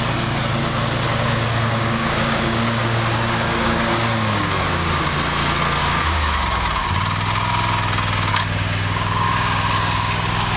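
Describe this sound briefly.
Scag Tiger Cat zero-turn mower's V-twin engine running steadily as it mows.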